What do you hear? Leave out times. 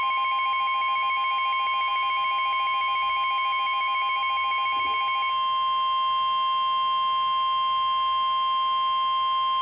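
NOAA weather alert radio sounding a severe thunderstorm warning alert.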